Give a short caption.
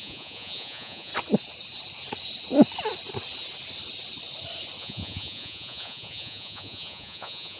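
A steady, high chorus of cicadas singing.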